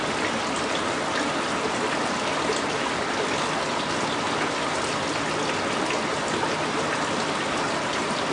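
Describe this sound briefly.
Steady, even rushing noise with a water-like trickle and faint steady high tones underneath, unchanging throughout.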